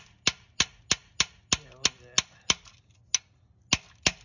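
A metal tool tapping and prodding the broken piston in an Ecotec four-cylinder block with its head off: sharp taps at about three a second, with a short pause about three seconds in. The piston crown is broken up after a connecting rod broke and the piston spun in the bore.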